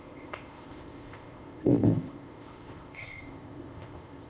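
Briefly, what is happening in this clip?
Bourbon pouring over ice in a rocks glass.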